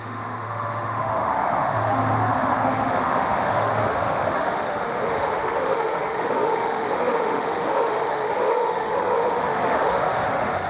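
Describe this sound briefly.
Express train led by a Class 91 electric locomotive passing through at speed.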